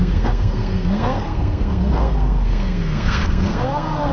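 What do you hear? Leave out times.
Car engine revving up and down several times.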